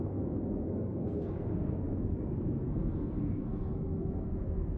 Herentalsebaan, Wommelgem, Belgium - Plane liftoff distance
recorded and created by Kevin Fret
with zoom H4N and a pair of AKG C1000S XY pattern 120° trough